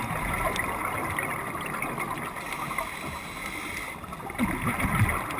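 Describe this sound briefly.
A scuba diver's breathing heard underwater, with gurgling surges of exhaled bubbles.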